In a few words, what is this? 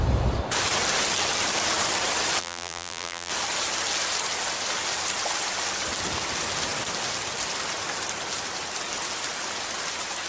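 rain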